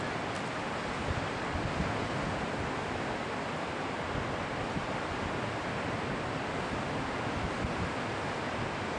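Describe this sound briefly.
Steady noise of ocean surf breaking, mixed with wind on the microphone.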